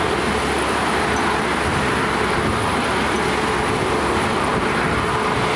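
Jet engines of an Airbus A320-family airliner running at low taxi power as it rolls along the taxiway: a steady rumble with a steady mid-pitched hum.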